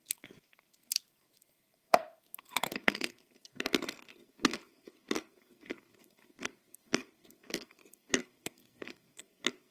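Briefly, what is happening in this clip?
Close-miked eating sounds of a thick nut cream mixed with crushed nuts: wet chewing, lip smacks and crunching of the nut pieces, in irregular bites.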